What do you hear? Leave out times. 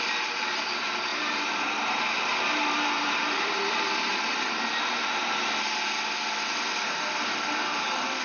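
Tormach 1100 CNC mill spindle running steadily, turning a wooden spindle on a Duality Lathe attachment while the tool cuts the wood. The sound is a steady motor whine with several high tones over a hiss of cutting.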